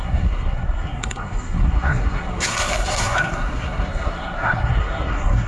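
Geese honking, with a burst of calls about two and a half seconds in and shorter calls scattered before and after, over a low rumble of wind on the microphone.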